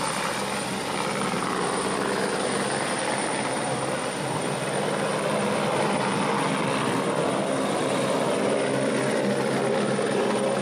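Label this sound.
helicopter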